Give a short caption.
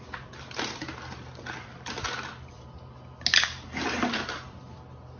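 Plastic toys being handled and knocked about by baby monkeys: a few scattered clacks and rustles.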